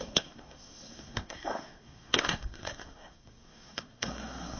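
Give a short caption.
Several clicks and knocks as the portafilter is locked into the DeLonghi EC155M and a glass shot cup is set on its drip tray.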